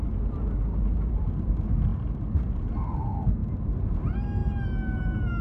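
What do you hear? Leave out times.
Airbus A320 cabin noise during the landing rollout: a steady rumble of engines and wheels on the runway.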